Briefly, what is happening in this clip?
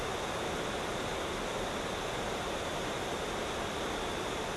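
A steady, even rushing noise with no separate events.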